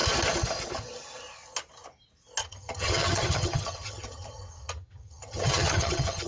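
Three pulls on the recoil starter of a Troy-Bilt 33-inch walk-behind mower's Briggs & Stratton engine, each a burst of the rope whirring out and the engine turning over a few quick strokes, then fading away. The engine does not fire.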